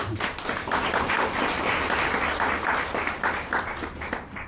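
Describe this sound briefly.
Small audience applauding.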